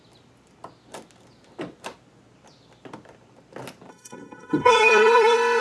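Light clicks and scrapes of a metal key working in a car door's lock cylinder. About five seconds in, the car horn sounds one loud steady blast lasting about a second: the anti-theft alarm, triggered by unlocking the armed car with the key.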